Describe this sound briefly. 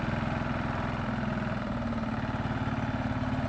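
Single-cylinder diesel engine of a two-wheel walking tractor running loudly and steadily under load as it pulls a loaded trailer through paddy mud.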